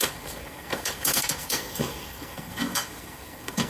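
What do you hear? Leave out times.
A cat's claws catching and scratching on carpet as she rolls and paws at the ledge.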